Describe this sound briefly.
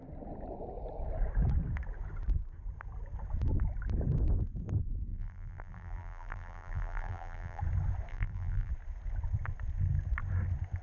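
Underwater churning of shallow surf among rocks, heard muffled through a waterproof camera housing: a low rumble that swells and ebbs in surges, with gurgling bubbles and scattered clicks.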